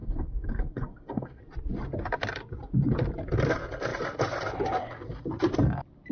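Fishing rod and reel being handled and rigged: a run of irregular clicks, ticks and small rattles, busier about three to four and a half seconds in.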